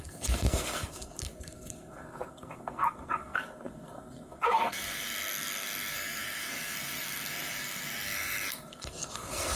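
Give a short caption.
Butane soldering torch hissing steadily, heating a glue stick.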